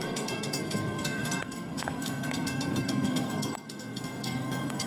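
Railroad grade-crossing warning bell ringing in rapid, evenly spaced strokes while the crossing gates rise, with a few sharp knocks mixed in and a brief break near the end.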